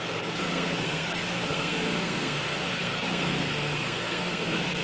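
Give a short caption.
Circular saw mounted under a saw table, running steadily with its blade spinning.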